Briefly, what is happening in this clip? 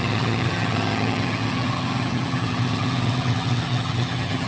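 Diesel engine of a single-drum road roller running steadily as the roller travels over the road bed, a constant low engine hum throughout.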